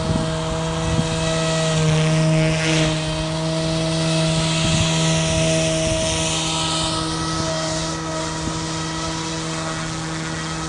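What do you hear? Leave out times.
Electric RC helicopter (SAB Goblin Fireball) in flight: the steady whine of its main rotor and motor.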